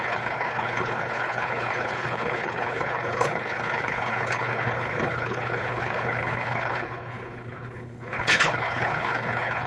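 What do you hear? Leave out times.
American Flyer oil drum loader accessory running, its motorised forklift mechanism making a steady buzz with an occasional sharp click.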